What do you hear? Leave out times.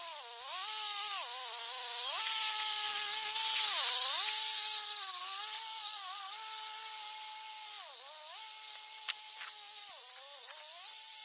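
Small tractor engine working a rotary tiller.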